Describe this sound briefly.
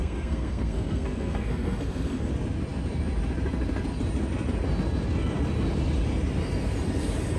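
Freight cars of a long mixed freight train rolling past close by: a steady heavy rumble of steel wheels on rail.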